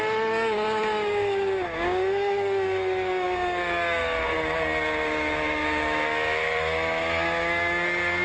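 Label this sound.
motorcycle engine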